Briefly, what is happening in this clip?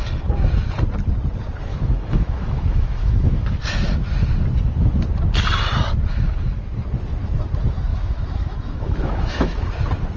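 Wind buffeting the microphone.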